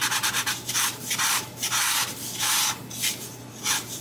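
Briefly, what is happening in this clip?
Marker nib stroking back and forth across newsprint, a scratchy rubbing. The strokes come one after another, some longer.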